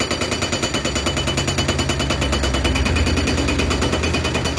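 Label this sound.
hydraulic breaker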